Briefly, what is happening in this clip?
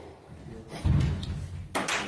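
Squash rally: the ball is struck by rackets and hits the walls in an irregular series of sharp knocks.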